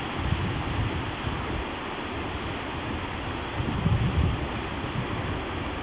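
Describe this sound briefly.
Fast-flowing mountain creek rushing over rocks: a steady rush of whitewater, with a few low rumbles now and then.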